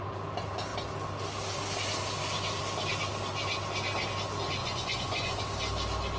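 Yellow Hokkien noodles sizzling and hissing in a ridiculously hot wok, with fast crackling that starts about a second in, over the steady low rumble of the gas wok burner.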